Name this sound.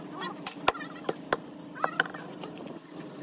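metal tools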